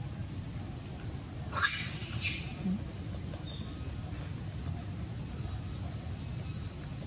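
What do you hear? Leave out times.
Insects droning steadily in a high, even whine.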